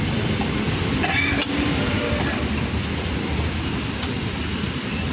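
Steady roadside traffic noise from passing cars, with a couple of sharp clicks about one and three and a half seconds in.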